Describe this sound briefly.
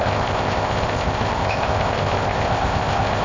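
7¼-inch gauge steam locomotive running along its track, heard close up from on board: a steady, unbroken running noise.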